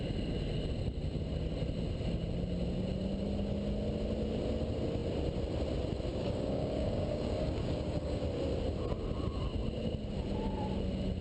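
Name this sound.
car engine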